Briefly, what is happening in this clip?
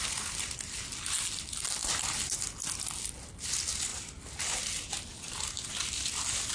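Fingers rubbing, bending and snapping dry straw stalks close to the microphone: a crisp crackling rustle with sharp snaps of breaking stalks.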